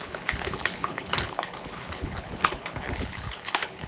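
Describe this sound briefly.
Clear plastic action-figure packaging tray being handled: irregular crackles and clicks as accessories are worked out of it.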